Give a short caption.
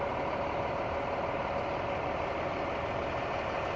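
Intercity coach's diesel engine idling, a steady hum with a steady whine over it.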